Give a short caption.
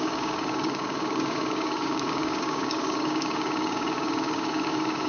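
Film projector running steadily: a constant mechanical hum with faint, scattered clicks.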